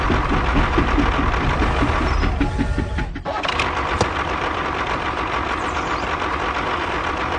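Rhythmic engine chugging, about four or five beats a second, that breaks off nearly three and a half seconds in; after a single click, a tractor engine runs steadily.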